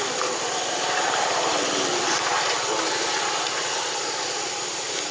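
Steady outdoor background hiss, with a few faint clicks.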